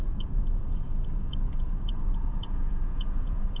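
Steady low rumble inside a car's cabin while the car sits stopped and idling in traffic, with a faint, regular ticking about three times a second.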